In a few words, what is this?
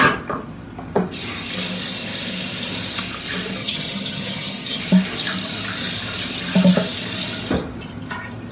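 water tap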